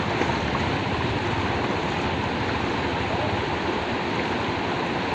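Shallow rocky river rushing over stones: a steady, unbroken wash of water noise.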